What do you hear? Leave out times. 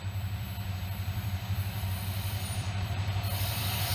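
A Norfolk Southern freight train passing close by.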